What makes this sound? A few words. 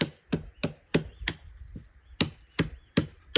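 chopping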